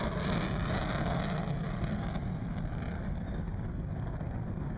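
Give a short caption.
Jet noise from a B-1B Lancer's four turbofan engines as the bomber passes low and climbs away.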